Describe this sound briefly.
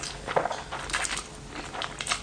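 Close-miked chewing and biting of spicy fried instant noodles, with mouth smacks throughout.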